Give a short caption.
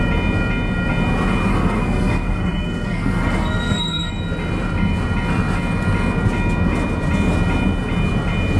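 Freight train covered hopper cars rolling past close by: a steady loud rumble of steel wheels on the rails.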